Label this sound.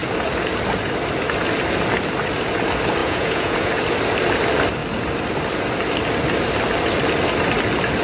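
rain on roof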